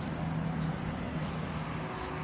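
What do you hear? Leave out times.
A motor vehicle passing on the nearby street.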